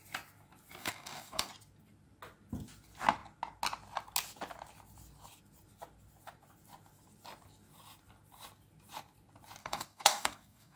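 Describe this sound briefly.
Small screwdriver levering at a plastic carbon monoxide alarm casing: irregular clicks, scrapes and creaks of plastic, with a few sharper snaps as the case starts to come apart.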